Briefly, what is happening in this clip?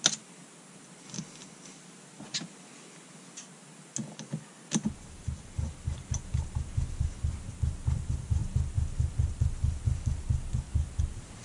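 A few light clicks of small metal carburetor parts being handled.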